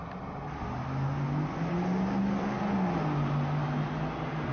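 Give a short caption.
Street traffic: a steady wash of passing vehicles.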